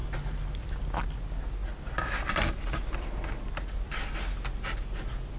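Die-cut card puzzle sheet being handled on a cutting mat: light rustling and small knocks of card, with one sharp tap about two seconds in.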